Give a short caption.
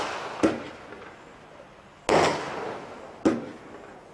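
Standard Fireworks 117-shot single-ignition multi-effect cake firing its shots in sequence.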